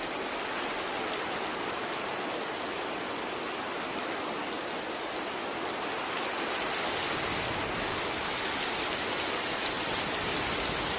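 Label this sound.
rain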